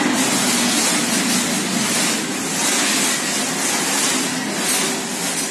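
Steady hiss with a faint low hum: room tone, with a brief louder rush of noise near the end.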